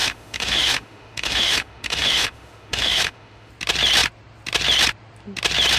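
Camera shutter clicks, about eight in a row, a little under one a second, stopping about five and a half seconds in.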